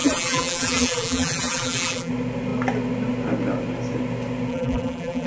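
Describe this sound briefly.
Aerosol cooking spray hissing out of the can into a glass baking dish.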